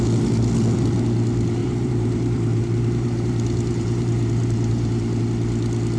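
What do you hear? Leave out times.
North American Harvard's Pratt & Whitney R-1340 Wasp nine-cylinder radial engine and propeller running on the ground at a steady low speed.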